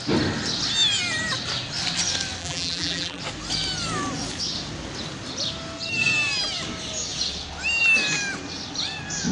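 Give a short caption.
A stray mother cat and her kittens meowing over and over, many short high-pitched calls overlapping one another: hungry cats crying for food. A few low muffled thumps come in between.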